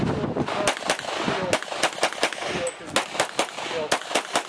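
A Springfield XDm pistol in .40 S&W fires rapid strings of shots, about a dozen, mostly in quick pairs, beginning about a second in.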